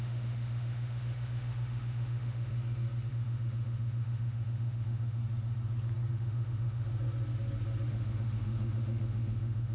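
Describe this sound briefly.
Exhaust of a 2004 Ford Mustang Mach 1's 4.6-litre four-valve V8, idling with a steady, even low pulse.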